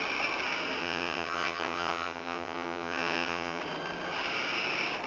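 Small electric motors and plastic gearbox of a 1/32 mini RC crawler whirring as it drives, with a high whine that drops away and returns as the throttle changes.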